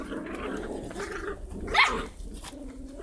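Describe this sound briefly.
Dachshund puppies growling steadily as they play, with several sharp yaps and yips breaking through.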